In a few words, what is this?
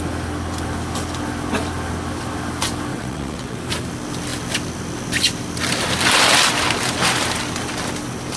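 plastic sheet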